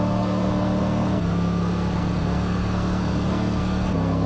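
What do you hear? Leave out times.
Moto Guzzi V35's air-cooled 90-degree V-twin running under way, heard from the rider's seat.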